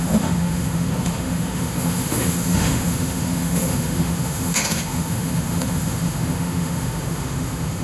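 A steady low rumble of background noise, with a few light clinks and scrapes of a metal ladle on a large steel griddle pan as chickpeas are spooned onto a flatbread. The sharpest clink comes about four and a half seconds in.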